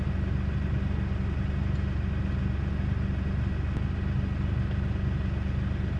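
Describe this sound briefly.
LS compact tractor's diesel engine idling steadily, with a few faint clicks over it.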